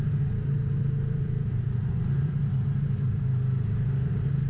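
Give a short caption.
Polaris RZR XP 1000 side-by-side's parallel-twin engine running at a fairly steady speed while driving: a continuous low drone that wavers slightly in pitch.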